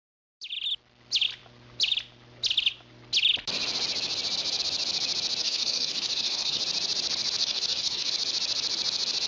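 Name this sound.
insect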